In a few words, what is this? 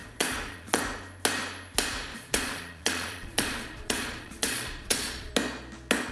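hammer on anvil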